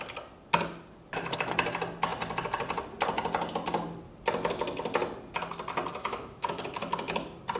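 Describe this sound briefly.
Typing on an IQUNIX L80 mechanical keyboard with stock Cherry MX Blue switches.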